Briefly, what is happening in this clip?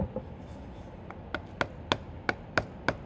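A flat-bladed steel tool tapping and prying at the tab of a motorcycle brake caliper's pin lock plate, bending the tab up to lock the pin bolts: sharp metal-on-metal clicks in irregular clusters.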